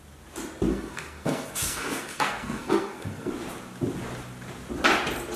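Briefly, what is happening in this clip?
Footsteps on bare wooden floorboards in an empty room.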